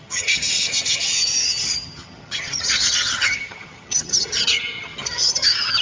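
Infant long-tailed macaque crying in shrill, high-pitched squeals: four bursts of a second or so each, some sliding down in pitch.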